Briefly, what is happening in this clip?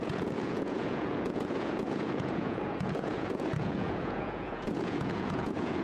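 Aerial fireworks display: shells bursting overhead in a dense, continuous run of bangs and crackles.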